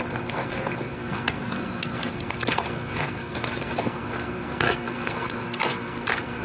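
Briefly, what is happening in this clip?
Softball fielding drill.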